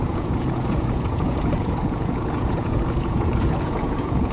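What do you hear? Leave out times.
Steady wind rumble on the microphone with water lapping at a small boat's hull, and a few light knocks.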